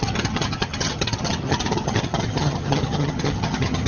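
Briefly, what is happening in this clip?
A Chevrolet Malibu drag car's engine running at idle, loud and steady, with crowd voices around it.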